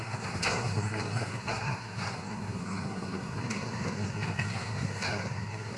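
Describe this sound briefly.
Diesel engine of an UltraTrex amphibious excavator running steadily while it dredges rubbish from a lake, with a few sharp knocks scattered through.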